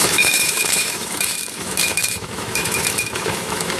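Quick light clinking and rattling of small hard objects handled close by, with a thin high whine that cuts in and out.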